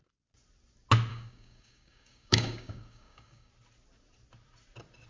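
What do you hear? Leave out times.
Hands handling parts and tools on a motorcycle engine on a workbench.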